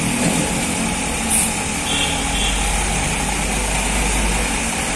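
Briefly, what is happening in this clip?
Coach bus's diesel engine running as the bus manoeuvres slowly on a wet surface.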